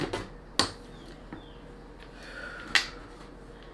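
Plastic sticks of a Boom Boom Balloon game being pushed down notch by notch into the balloon frame: a few separate sharp clicks spread over several seconds.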